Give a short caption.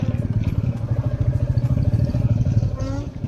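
Motorcycle engine running while riding over a rough gravel road.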